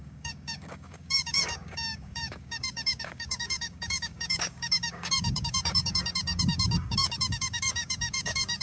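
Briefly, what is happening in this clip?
Squeaky dog toy squeaked rapidly over and over.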